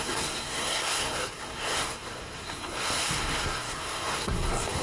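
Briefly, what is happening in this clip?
Irregular clacks, clicks and knocks of a folding camp table being handled and set up, its metal legs and wooden slats knocking together.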